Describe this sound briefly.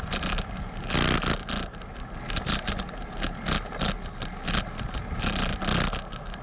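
Bicycle rolling over a brick-paved street: a continuous rattle and jolting from the tyres on the uneven bricks over a steady low rumble.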